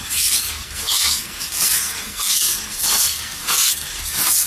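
Footsteps of someone walking in a disposable protective coverall on a concrete floor: a swish of rustling and scuffing with each step, about one and a half steps a second, over a faint low hum.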